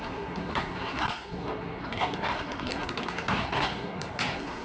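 Irregular light clicks and rattles of small metal earring hooks and jump rings being picked out of a kit of earring parts, with a sharper pair of clicks a little past the middle.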